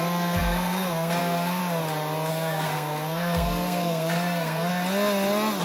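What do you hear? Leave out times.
Gas chainsaw cutting through a large dry tree trunk, the engine running steadily at high revs under load.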